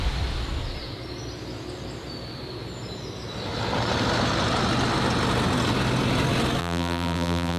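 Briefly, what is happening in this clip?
A motor vehicle driving.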